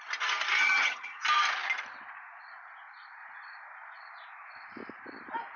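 Loose pieces of plasma-cut sheet-steel scrap clanking against each other in two short bursts about half a second in, ringing briefly, then a few faint knocks near the end.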